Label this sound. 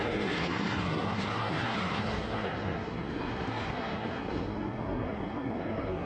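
jet engine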